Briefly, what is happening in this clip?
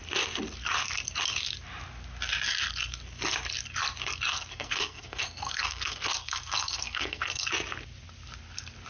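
Crunching and chewing of a strawberry-flavoured edible candy hairbrush with a crisp topping on its bristles, bitten off and chewed in irregular runs of sharp crunches with brief pauses.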